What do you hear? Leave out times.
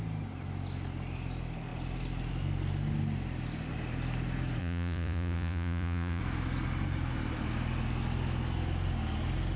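Gemballa Marsien's flat-six engine (a modified Porsche 911 Turbo S) running at low speed as the car drives off.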